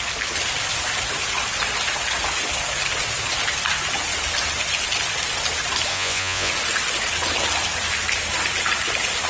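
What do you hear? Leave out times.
Steady hiss of falling water, with many small patters and drips all through.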